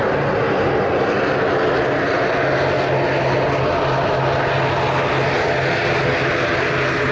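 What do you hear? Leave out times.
ATR 72 turboprop's propellers and engines running loudly on the runway, a steady drone with a strong held low hum.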